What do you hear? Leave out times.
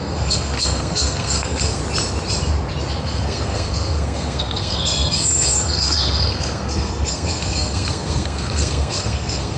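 Birds calling in garden trees.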